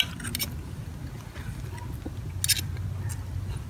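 Knife and fork clinking and scraping against a ceramic plate while cutting food: one sharp clink just after the start, then a short scrape near the middle and a few faint ticks.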